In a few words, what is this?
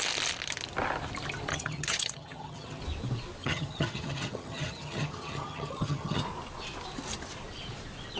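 pouring water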